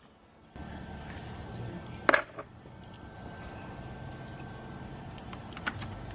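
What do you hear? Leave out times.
Sharp plastic clicks as a green multi-fuse block is pulled from and pressed into a Nissan 350Z's under-hood fuse box.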